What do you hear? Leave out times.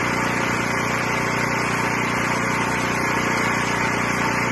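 An engine running steadily at a constant speed, an even mechanical hum over a broad hiss with no change in pitch or loudness.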